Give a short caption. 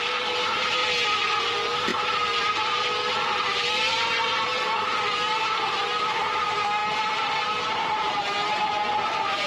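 Fat rear tyre of an electric bike spinning on asphalt in a smoky burnout.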